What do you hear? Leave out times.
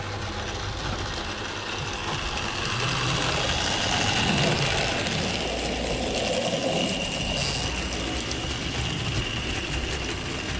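Model railway steam tank locomotive (a BR Standard 2-6-4T numbered 80054) running along the track under power.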